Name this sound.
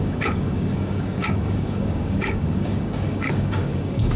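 clock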